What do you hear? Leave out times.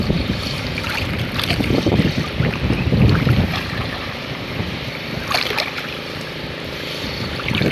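Muddy lake water sloshing and splashing around a man wading waist-deep as he hauls in and throws a cast net, with wind rumbling on the microphone.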